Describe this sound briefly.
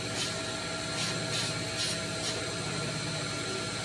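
Wood copy lathe running with a steady motor hum while its cutters bite into a spinning square wooden blank.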